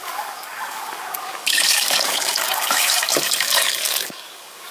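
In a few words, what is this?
pouring water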